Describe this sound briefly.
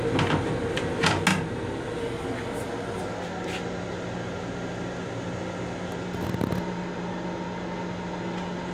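Steady mechanical hum of an M7 commuter railcar's restroom.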